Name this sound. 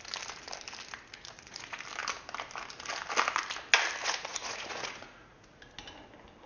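plastic packaging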